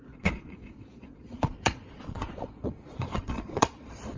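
Plastic DVD case being handled, with a scatter of sharp clicks and taps. The loudest come just before two seconds in and again near four seconds.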